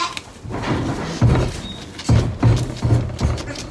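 Zwartbles lambs sucking hard at a feeding bottle: a run of short, low gulping and bumping sounds, about three a second in the second half, the loudest about one and a half seconds in.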